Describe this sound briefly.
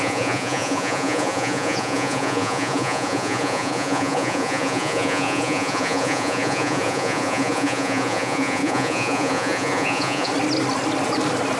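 Waterfowl giving scattered short calls over a steady background hiss.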